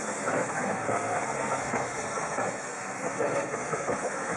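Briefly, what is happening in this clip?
Passenger coaches of a steam-hauled train rolling past, their wheels clicking over the rail joints under a steady hiss of steam.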